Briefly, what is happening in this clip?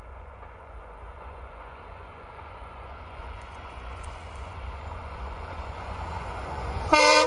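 Passenger train approaching and passing close on Indian Railways track: the noise grows.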